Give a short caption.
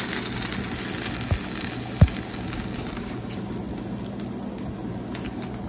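Pancake batter sizzling as it is poured into a hot, oiled frying pan.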